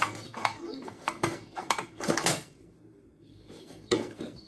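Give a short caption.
Kitchen clatter: a quick run of sharp knocks and rattles of containers and lids being handled on a counter.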